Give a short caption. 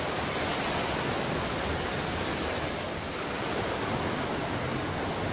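Steady rush of water falling from the mall's Rain Oculus, the glass ceiling bowl that pours a waterfall into the indoor canal pool below.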